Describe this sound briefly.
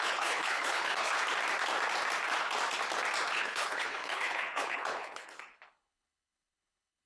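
A group applauding.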